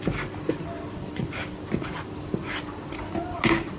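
Soft scraping and light taps of a silicone spatula stirring flour in a plastic bowl, with a brief louder knock about three and a half seconds in.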